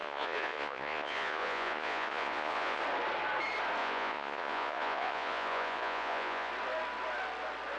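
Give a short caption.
A CB radio receiving distant stations: garbled, overlapping voices over static.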